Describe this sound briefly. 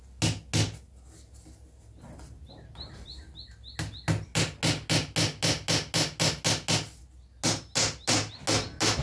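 A hammer tapping small nails into a wooden door frame to hold a pane of glass in place. It gives two taps.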